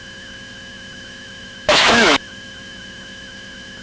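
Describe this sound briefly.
Steady electrical hum with a thin high whine on an aircraft's intercom audio feed.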